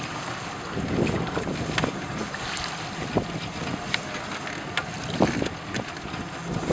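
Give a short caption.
Steady low hum of a small boat's engine running under wind and water noise on an open boat. Scattered clicks and knocks come from the rod and spinning reel while a fish is played on a jigging rod.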